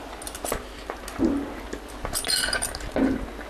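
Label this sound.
tongs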